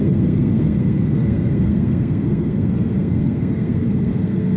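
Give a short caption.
Cabin noise inside a Boeing 737 jet airliner on final approach: a steady deep rumble of engines and airflow.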